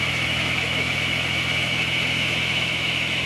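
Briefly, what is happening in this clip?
PTO-driven circular saw spinning with a steady high whine over the tractor's idling three-cylinder Mitsubishi K3B diesel.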